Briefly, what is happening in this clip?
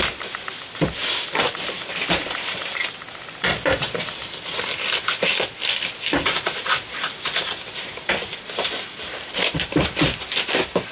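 Old upholstery cover being pulled and peeled off a 1965 Corvette seat frame and its foam padding: irregular rustling, crinkling and tearing, with scattered sharp snaps.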